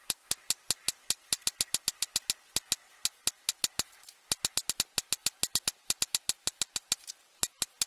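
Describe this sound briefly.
Steady run of light hammer taps on a ball-ended punch, texturing an annealed copper sword guard on a steel block.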